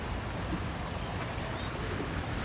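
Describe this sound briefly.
Steady outdoor background noise: a low rumble under an even hiss.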